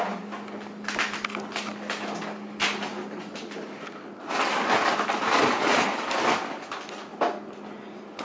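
Plastic snack bags and grocery packaging rustling and crinkling in irregular bursts as they are handled, densest about four and a half to six and a half seconds in.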